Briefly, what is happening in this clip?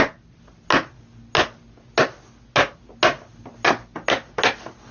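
Silicone pop-it push-bubble fidget toy being popped on its loud side, one bubble at a time, each press a sharp pop.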